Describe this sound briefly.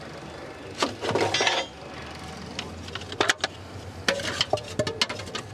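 Wooden kindling sticks being dropped into the firebox of a steam traction engine during lighting-up: irregular sharp knocks and clatters of wood on the grate and iron firehole.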